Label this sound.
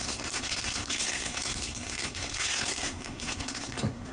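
card pack wrapper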